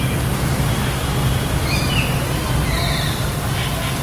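Outdoor woodland ambience: a steady low hum with a few faint, short high chirps spread through it.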